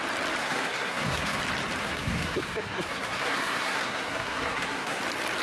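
Steady rain falling with a continuous hiss, and a brief low rumble about a second in.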